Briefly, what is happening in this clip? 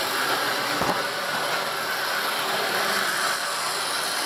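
00 gauge model train running round the layout: a steady whirring hiss of the locomotive's motor and wheels on the track.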